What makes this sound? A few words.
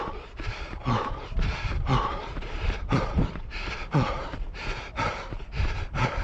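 running footsteps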